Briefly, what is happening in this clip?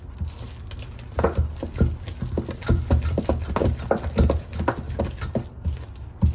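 Silicone spatula stirring and folding thick cookie dough in a stainless steel bowl.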